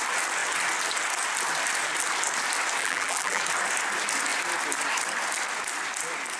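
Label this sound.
applause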